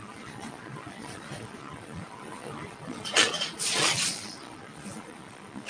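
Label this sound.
feedback, handling noise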